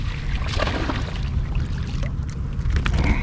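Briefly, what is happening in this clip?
Steady wind rumble on the microphone and water against a kayak, with scattered clicks and knocks from the spinning reel, rod and line as a small speckled trout is reeled in and lifted out of the water.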